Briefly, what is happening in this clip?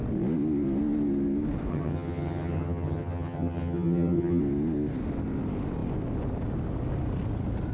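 Motocross dirt bike engine revving hard and backing off again and again, its pitch climbing and dropping several times.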